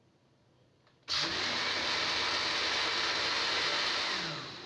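Electric countertop blender switched on about a second in, running at full speed as it purées strawberries with milk, cream and sugar. Near the end it is switched off and winds down, its pitch falling.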